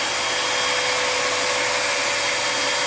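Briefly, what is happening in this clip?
Ruwac Patriot Pro industrial dust-extraction vacuum running steadily, a loud rush of air with a steady motor whine.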